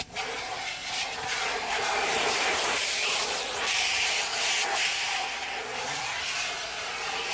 Sound effects > Other mechanisms, engines, machines
Car vacuum being used on car interior.